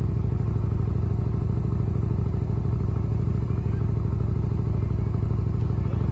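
Motorcycle engine running loud and steady at an even speed.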